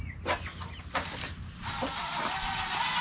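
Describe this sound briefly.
A rooster crowing.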